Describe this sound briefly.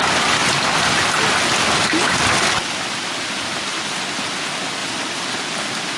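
Steady hiss of falling water, like rain, with scattered sharper drop-like taps.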